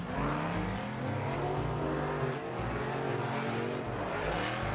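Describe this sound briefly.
Drift cars' engines revving hard, their pitch climbing and dropping again and again as the drivers work the throttle, with tyres squealing as the cars slide sideways.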